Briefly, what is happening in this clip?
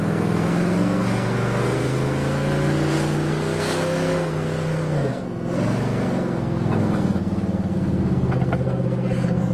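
Cammed 5.3-litre V8 of a Chevy Silverado running loud on open headers with no exhaust fitted, heard from inside the cab.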